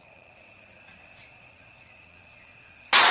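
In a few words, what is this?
pistol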